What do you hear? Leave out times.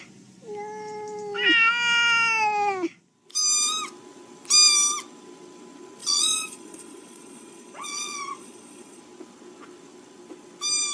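Cats meowing: first a litter of kittens mewing over one another.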